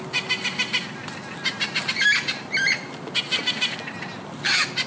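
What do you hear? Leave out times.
Macaws squawking: runs of rapid, harsh calls with short pauses between the runs.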